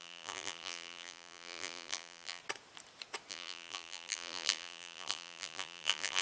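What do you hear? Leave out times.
Small metal parts and hand tools being handled: irregular clicks and taps.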